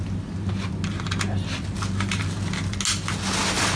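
Small clicks and knocks of firearms and their parts being handled with gloved hands, with one sharp, loud click about three seconds in, over a faint low hum.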